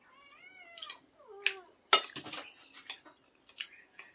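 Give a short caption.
A cat meowing several times, each meow rising and falling in pitch.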